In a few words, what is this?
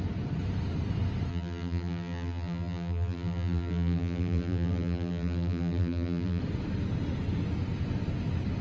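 farm machinery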